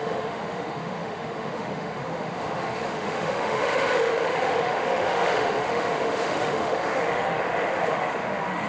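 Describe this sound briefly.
Cabin running noise of a JR West 521 series electric train on the move, heard inside the passenger car.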